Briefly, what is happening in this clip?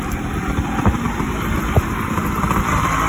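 Yamaha RX100's two-stroke single-cylinder engine running under way, with wind rumble on the microphone.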